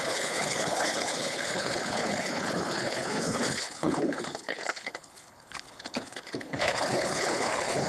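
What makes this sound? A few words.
skateboard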